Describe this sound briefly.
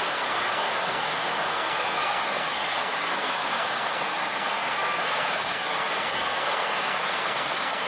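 Eurocopter EC120 Colibri helicopter running on the ground with its single Turbomeca Arrius turboshaft engine and rotors turning, a steady loud turbine whine with high-pitched tones over the rotor noise.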